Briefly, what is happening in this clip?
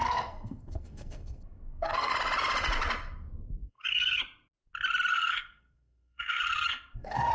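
Raccoon vocalizing.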